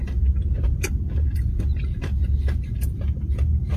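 Chewing with the mouth closed on ice cream with crunchy butterscotch candy crumbles: a run of small, irregular crunches and clicks, several a second. Under it runs a steady low hum inside the car.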